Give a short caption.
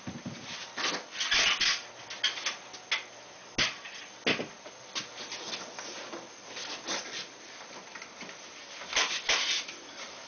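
Scattered knocks, clicks and clanks of hand tools and metal fittings being handled, irregular.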